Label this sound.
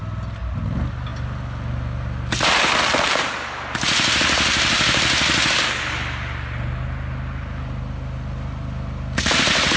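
machine gun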